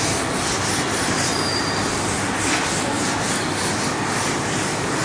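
Chalkboard being wiped with a cloth duster: a faint run of back-and-forth rubbing strokes.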